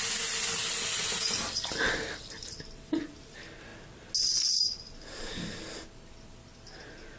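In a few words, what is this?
water tap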